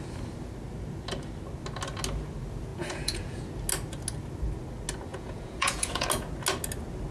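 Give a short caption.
Hand socket ratchet clicking quickly and evenly as a long mounting screw is run in on a motorcycle starter solenoid.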